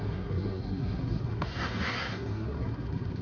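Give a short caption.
Oxy-acetylene torch burning against the rusted steel scooter frame.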